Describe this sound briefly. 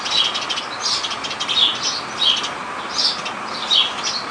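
Birds chirping: many short, high chirps overlapping without pause, over a steady background hum of outdoor noise.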